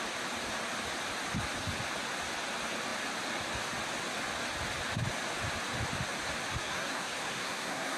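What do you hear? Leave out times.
Waterfall pouring into a rock plunge pool: a steady, even rushing of falling water.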